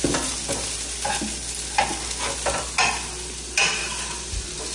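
Diced peppers and onion sizzling in a frying pan while a metal fork and turner stir them. The utensils click and scrape against the pan every second or so, loudest about three and four seconds in.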